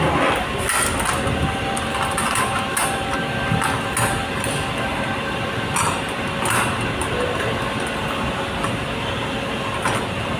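Metal ceiling-lamp parts, curved aluminium arms and a round steel base, knocking and clicking against each other and the tabletop as they are handled and fitted together: about a dozen sharp knocks, loudest about a second in and again about six and a half seconds in, then only light handling sounds.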